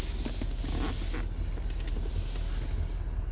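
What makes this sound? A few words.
car engine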